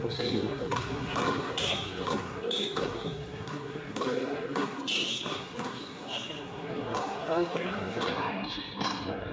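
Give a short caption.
Frontón rally.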